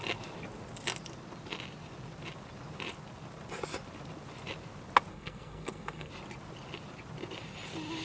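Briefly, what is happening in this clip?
A person biting into and chewing a Hungry Jack's double Angry Whopper close to the microphone. The mouth sounds come in irregular short bursts.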